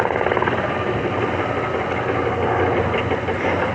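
A steady low engine hum, with a rapid buzzing pulse in the first second or so.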